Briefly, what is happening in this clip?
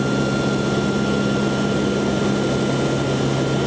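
Loud, steady drone of a transport aircraft's propeller engines heard from inside its cargo hold, with a constant high whine above the drone.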